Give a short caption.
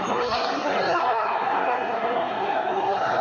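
A basketball bouncing on a hardwood gym floor, with many short thuds, over a steady mix of indistinct voices from players and onlookers echoing in a large gym hall.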